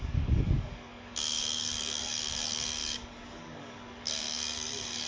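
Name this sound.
tattoo machine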